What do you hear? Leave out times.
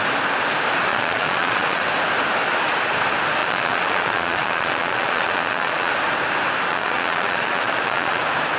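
Heavy summer rain pouring steadily: a dense, even hiss of a downpour on the ground, roofs and foliage.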